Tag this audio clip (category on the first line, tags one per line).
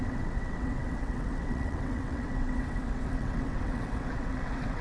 Soundscapes > Nature
alice-holt-forest
artistic-intervention
natural-soundscape
sound-installation
nature
modified-soundscape
Dendrophone
phenological-recording
weather-data
field-recording
soundscape
data-to-sound
raspberry-pi